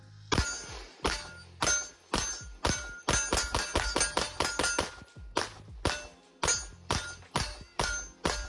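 Smith & Wesson M&P Performance Center Carry Comp ported pistol fired one-handed in a rapid string of about twenty shots, fastest in the middle of the string. A short ringing tone follows many of the reports.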